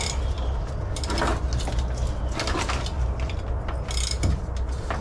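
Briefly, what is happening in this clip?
Ratchet and socket working spark plugs out of a small-block Chevy 350: scattered irregular clicks and clanks of the tool on metal, over a steady low hum.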